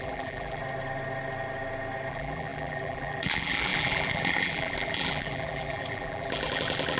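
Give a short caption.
A tank's engine running steadily, heard from a camera on the tank itself.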